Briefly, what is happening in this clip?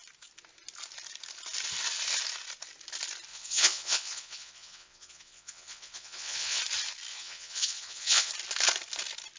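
Foil trading-card pack wrappers crinkling and tearing as packs are opened by hand, in irregular crackles with a few sharper rips.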